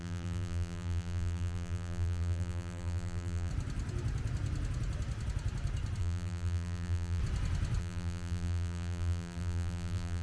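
Motorbikes idling in stopped city traffic: a steady low engine rumble with street noise.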